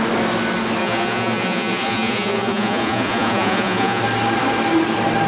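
New York City subway train running in an underground station: a steady, even noise with faint steady tones on top.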